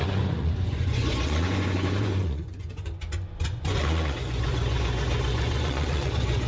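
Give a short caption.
LS-swapped V8 engine of an 80 series Land Cruiser revving up and dropping back several times, with two short lulls in between.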